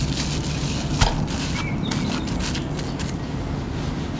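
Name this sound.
cling film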